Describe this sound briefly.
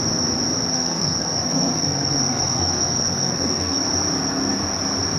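Singing insects, crickets or katydids, giving one unbroken, steady high-pitched trill, with a faint low rumble of background noise beneath.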